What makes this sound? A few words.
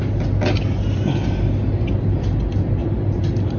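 background hum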